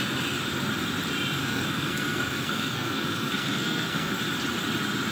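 Samosas deep-frying in a large karahi of hot oil, sizzling steadily over a continuous low roar.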